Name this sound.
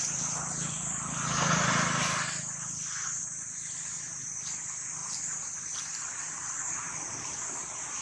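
insects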